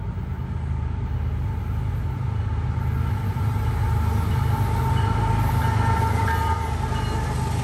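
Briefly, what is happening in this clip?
Diesel freight locomotives of a BNSF manifest train approaching and passing.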